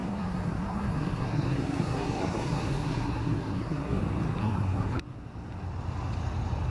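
Street ambience of a beachfront road: a steady low rumble of passing traffic with engine hum. It drops abruptly about five seconds in.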